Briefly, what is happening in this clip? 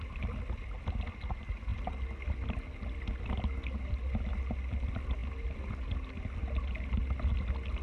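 Mountain stream rushing and splashing over rocks in a small cascade, heard close to the water: a steady rush with a deep rumble and many small splashes.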